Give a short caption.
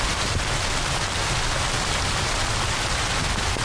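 Steady rain falling, an even hiss with a scattering of louder individual drop strikes standing out now and then.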